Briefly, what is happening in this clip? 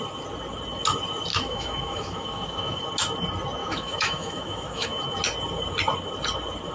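Crispy fried milkfish (bangus) being chewed.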